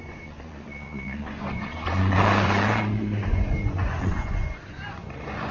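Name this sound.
reversing beeper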